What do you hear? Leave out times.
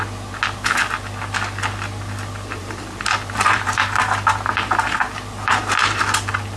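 Pieces of wet rough opal clicking and clacking against each other as they are picked up, turned and set down by hand. The clicks are irregular.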